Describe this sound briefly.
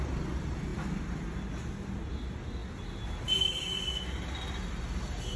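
Steady low rumbling background noise.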